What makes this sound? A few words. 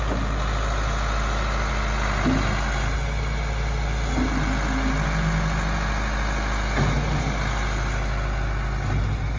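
backhoe engine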